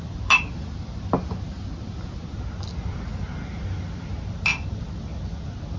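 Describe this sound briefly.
Glass sake bottle and its packaging being handled: about six light, separate clinks and knocks.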